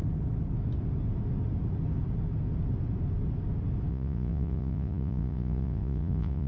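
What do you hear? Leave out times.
Steady low rumble of cabin noise inside an Airbus A350-1000 in flight: its Rolls-Royce Trent XWB-97 engines and the airflow past the fuselage, heard through the cabin wall, with a faint steady hum above the rumble.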